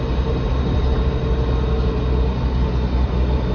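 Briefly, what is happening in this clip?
Cabin noise inside a 1999 Volvo B10L bus under way: a loud, steady low drone of engine and road, with a thin whine held above it.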